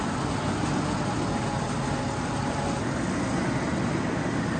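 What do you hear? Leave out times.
Claas Jaguar 970 forage harvester running under load, chopping corn and blowing the chopped silage out of its spout: a loud, steady machine drone. Its tone shifts at a few points where the shot changes.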